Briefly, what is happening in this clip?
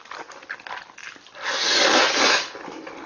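Close-miked eating of Jjajjaroni instant black bean noodles.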